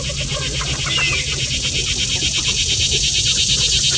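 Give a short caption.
A large flock of chickens clucking and calling while feeding.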